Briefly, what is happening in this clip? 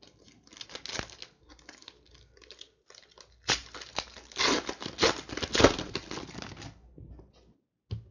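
Plastic trading-card pack wrappers being torn open and crinkled by hand, in irregular bursts with short pauses and a few sharp clicks.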